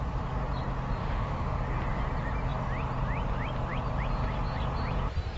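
A small songbird giving a run of quick rising chirps, several a second, about two and a half to four and a half seconds in, over a steady outdoor background hiss that cuts off shortly before the end.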